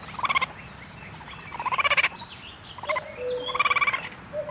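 Raccoon chittering: four short bursts of rapid, trilling calls, the longer ones about two seconds apart.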